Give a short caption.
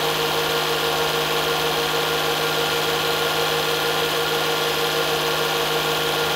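Steady electrical hum with a faint hiss and no other sound: a silent 8mm print with no soundtrack.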